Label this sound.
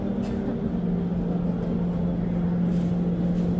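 machine hum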